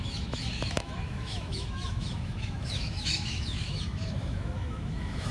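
Birds chirping in the background, short high calls scattered throughout, over a steady low rumble, with two sharp clicks about half a second in.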